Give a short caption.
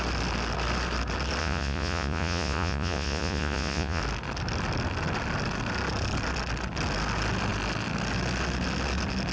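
Quad bike (ATV) engine running under way over rough ground, heard close from a camera mounted on the quad's front; its low note shifts up and down with the throttle.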